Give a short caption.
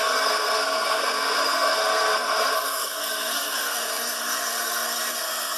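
Small 7-inch wet tile saw running steadily, its diamond blade cutting notches into subway tile.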